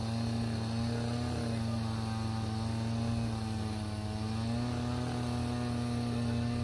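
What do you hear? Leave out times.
Engines running at a railway track-laying site.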